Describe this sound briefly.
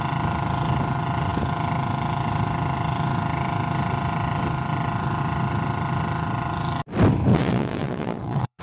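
Motorcycle engine running at a steady cruising speed, with wind noise on the microphone.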